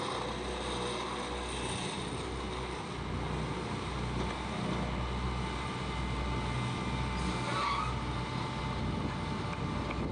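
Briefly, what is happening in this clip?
LeeBoy asphalt paver's engine running steadily under load as the machine lays asphalt.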